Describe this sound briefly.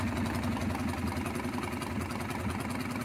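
1965 Marusho ST500's BMW-style flat-twin engine with loud megaphone exhaust pipes, being started.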